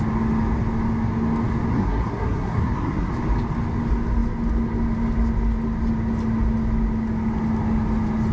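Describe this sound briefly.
Cabin noise of a Boeing 737 MAX 8 taxiing, its CFM LEAP-1B engines at taxi idle: a steady hum with a constant low droning tone.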